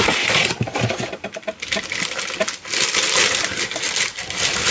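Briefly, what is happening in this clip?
Packaging crinkling and rustling as an item is unwrapped and pulled from a box by hand, a few light knocks first.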